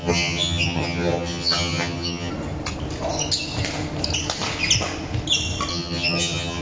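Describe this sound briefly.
Badminton rally on a wooden indoor court: rackets strike the shuttlecock with sharp pops at irregular moments, and players' shoes squeak on the floor, over a steady low hum in a reverberant hall.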